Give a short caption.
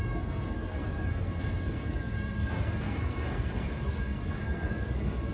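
Freight cars (autoracks and boxcars) rolling past: a steady rumble of steel wheels on rail.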